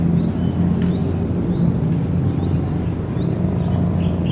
Soundscapes > Urban
250822 2937 PH Calm morning in a Filipino suburb
Calm morning in a Filipino suburb. I made this recording during a calm morning, from the terrace of a house located at Santa Monica Heights, which is a costal residential area near Calapan city (oriental Mindoro, Philippines). One can hear cicadas, roosters and dogs barking in the distance, birds chirping, some distant traffic, and few human activities in the surroundings. Recorded in August 2025 with an Olympus LS-P4 and a Rode Stereo videomic X (SVMX). Fade in/out applied in Audacity.
chirping, day, barking, traffic, morning, dogs, general-noise